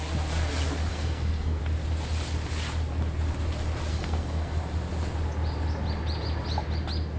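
A steady low engine drone under a wash of wind and water noise, typical of a motorboat running on the sea. A few short high chirps come near the end.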